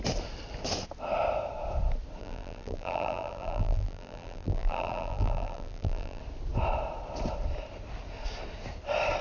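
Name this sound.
breathing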